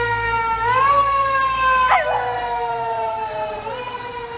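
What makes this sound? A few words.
siren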